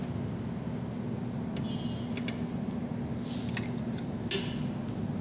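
Steady low hum with a few light clicks and taps from handling a clamp meter and its test probes, the sharpest a little before the end.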